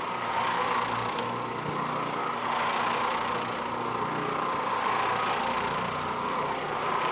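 Oreck Orbiter orbital floor machine running steadily with its nylon carpet brush, dry-scrubbing carpet: a constant motor hum with a brushing hiss that swells and eases gently as the machine is moved.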